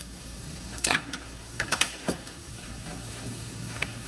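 Socket wrench on an extension loosening a timing belt cover bolt: a few scattered sharp clicks and clinks of metal, about a second in, around two seconds and once near the end, over a steady low hum.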